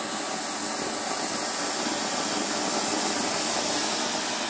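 Anar (flower-pot fountain firework) spraying a column of sparks with a loud, steady hiss.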